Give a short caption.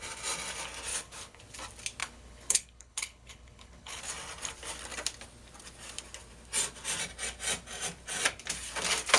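Stiff cloth-backed 80-grit sanding belt being handled, rolled and laid over a wooden form: irregular rustling and scraping of the abrasive cloth against the bench, with scattered sharp clicks and knocks.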